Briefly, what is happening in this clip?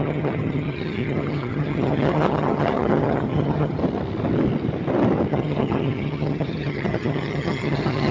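Auto-rickshaw engine running hard at road speed, a steady drone with wind buffeting the microphone.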